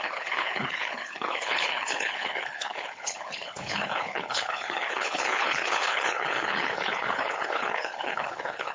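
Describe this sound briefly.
Heavy monsoon rain falling.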